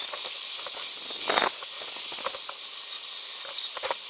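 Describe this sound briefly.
Electric angle grinder with a sanding disc, running with a steady high whine as it grinds excess cured resin off fiberglass. Its pitch sags briefly when the disc bites.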